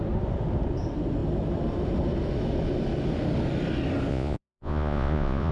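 Steady wind rush buffeting the microphone of a camera riding along on a bicycle at speed. The sound cuts out completely for a moment about four and a half seconds in.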